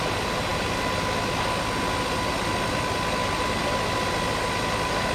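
Steady rumble and hiss at a large burning warehouse, with fire engines running at the scene and a constant high whine over it.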